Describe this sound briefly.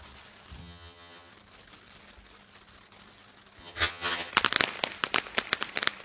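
Weco Color Engine firework fountain burning: it starts with a steady hiss of sparks.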